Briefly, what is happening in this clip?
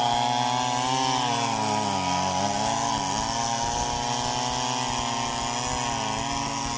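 Large two-stroke chainsaw ripping lengthwise through a mahogany log, freehand-milling it into planks. The engine runs at high revs under load.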